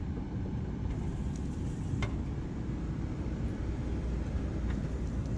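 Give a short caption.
PCC streetcar rolling slowly past on its track: a steady low rumble that grows a little louder as it comes close, with scattered clicks and knocks from the wheels on the rails.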